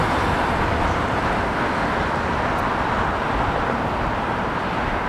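Jet airliner engine noise, a steady rumbling roar that slowly fades as the aircraft moves away, then cuts off suddenly near the end.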